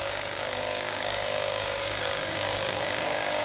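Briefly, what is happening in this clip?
Hercules 20V brushless mid-torque cordless impact wrench on high, its hammer mechanism impacting steadily without a break on a lug nut torqued to 240 ft-lb. The nut has not yet broken loose: the wrench is struggling at the limit of its breakaway torque.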